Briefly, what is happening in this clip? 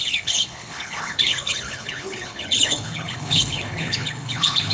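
Budgerigars chirping: many short, high chirps throughout.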